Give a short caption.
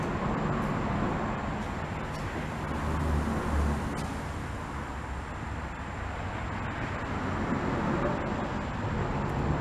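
Road traffic passing over a bridge: a steady rumble of tyres and engines that swells and eases as vehicles go by.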